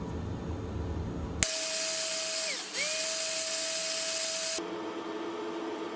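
Angle grinder with a cut-off disc cutting a small metal piece for about three seconds: a loud hissing whine whose pitch dips briefly partway through as the disc takes load, then recovers before the sound cuts off suddenly.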